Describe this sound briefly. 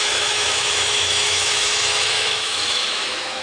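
Sliding miter saw crosscutting 1/4-inch plywood.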